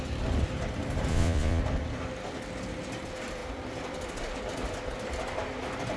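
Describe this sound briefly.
A vehicle running.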